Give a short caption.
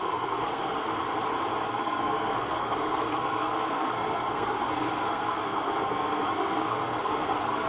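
Kettle heating water toward the boil.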